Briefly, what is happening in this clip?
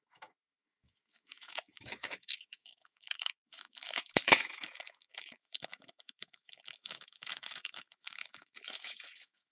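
Foil wrapper of a trading-card pack being torn open and crinkled in the hands.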